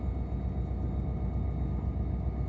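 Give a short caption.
NJ Transit PL42AC diesel locomotive idling with a steady rumble while its train stands at the crossing.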